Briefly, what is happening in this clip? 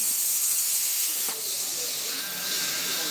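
CNC plasma cutter's arc cutting through 3 mm steel plate.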